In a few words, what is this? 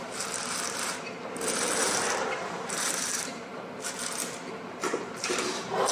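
slurping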